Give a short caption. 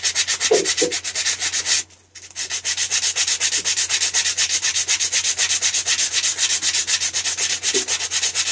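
Quick back-and-forth hand scrubbing or sanding on a small engine part being cleaned, in long runs of rapid scratchy strokes with a few short pauses.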